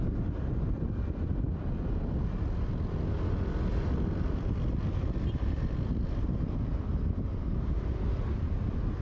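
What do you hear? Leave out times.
Road vehicle engine running while driving, under a heavy steady rumble of road and wind noise.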